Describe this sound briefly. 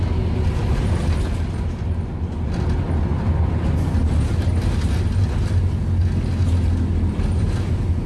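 Scania N230UD OmniCity bus heard from inside on the move: the Scania DC9 five-cylinder diesel drones low and steady, with occasional knocks and rattles from the body and fittings.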